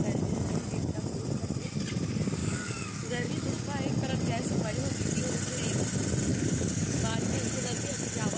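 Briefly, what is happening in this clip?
Motorcycle engine running on the move, with wind buffeting the microphone.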